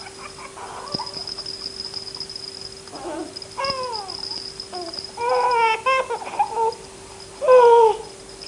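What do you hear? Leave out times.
Baby babbling in short bursts of high, gliding vocal sounds, with quieter pauses between them.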